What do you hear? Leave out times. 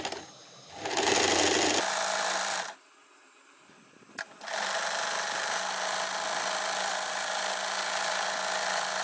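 Usha Stitch Magic electric sewing machine stitching a decorative square-fill embroidery pattern on fabric.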